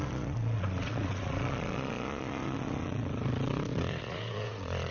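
Dirt bike engine revving and labouring as the rider climbs a rutted bank over logs, the revs rising in quick sweeps near the end.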